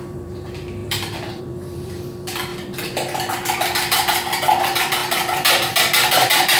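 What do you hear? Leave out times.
A wire whisk beating eggs in a glass bowl, clinking quickly and repeatedly against the glass.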